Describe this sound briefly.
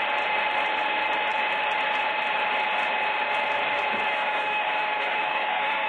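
A machine running with a steady, loud whine and hiss, holding two fixed pitches without change.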